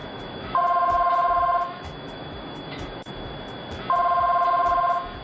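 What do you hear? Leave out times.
Windows Mobile phone ringing for an incoming call.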